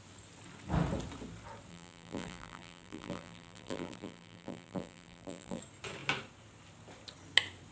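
Slotted nylon spatula stirring and scraping eggs in coconut-milk sauce in a nonstick frying pan: soft irregular strokes, one louder stroke about half a second in, and two sharp clicks near the end.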